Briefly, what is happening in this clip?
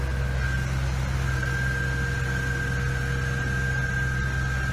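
Engine of a Vermeer Flextrac tracked crawler running steadily under the operator's hydraulic work, with a constant high whine over the engine hum.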